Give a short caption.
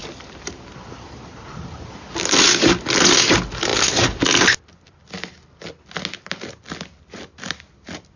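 Crunchy slime squeezed and broken by hand: its hardened outer crust cracks and snaps in many sharp crackles and crunches, in quick runs with short pauses.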